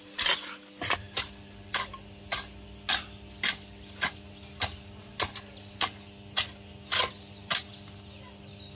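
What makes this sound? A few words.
knocking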